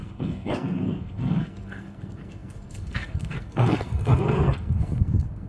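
Small dogs growling in short, irregular bursts while tussling together in play.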